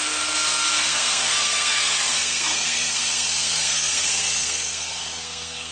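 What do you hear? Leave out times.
Small handheld cutoff grinder with a thin abrasive disc cutting along the edge of a fiberglass cowling, a steady grinding whine.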